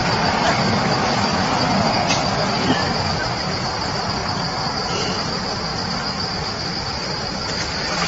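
Insects calling: a steady, high-pitched drone, with a second, lower steady tone joining near the end.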